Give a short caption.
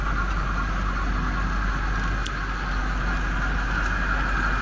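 Märklin H0 model trains running on the track: a steady motor whine with the rattle of wheels on the rails. The whine grows louder as a model steam locomotive passes close.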